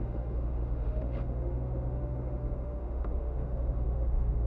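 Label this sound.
car interior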